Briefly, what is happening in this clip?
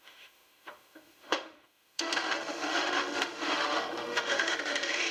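Drill press boring into a wooden seat-frame rail: after a few light clicks and a sharp knock.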